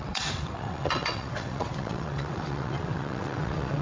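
Hand hammer striking steel rear wheel bearing parts during a bearing replacement: one sharp, ringing blow about half a second in, then a few lighter metallic clinks just after a second, over a steady low hum.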